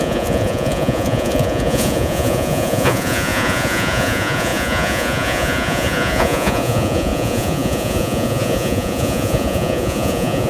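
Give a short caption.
Stir-frying fried rice: a plastic spatula scraping and turning rice in a nonstick pan, over a steady, loud rushing noise from the gas stove and kitchen ventilation. A few faint clicks occur along the way.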